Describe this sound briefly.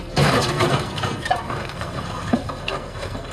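Kobelko excavator bucket digging into and moving a pile of demolished brick rubble: bricks clattering and knocking against each other and the steel bucket in irregular bursts, over the machine's steady engine hum.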